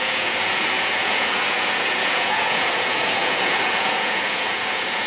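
FTTH drop-cable production line running, giving a steady machine hiss with no single event standing out.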